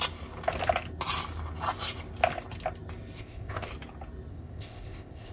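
Chopped spring onions being scraped from a small plastic dish into a plastic bowl of boiled kidney beans: faint scattered scrapes, rustles and light plastic ticks.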